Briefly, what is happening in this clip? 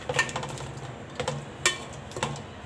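A flat metal spatula stirring and scraping chicken, potatoes and masala around a large metal cooking pot. It gives a series of rasping scrapes with sharp clinks against the pot's side.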